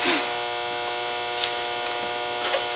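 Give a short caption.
Steady electrical mains hum with a faint hiss, broken by a few faint, short taps and clicks.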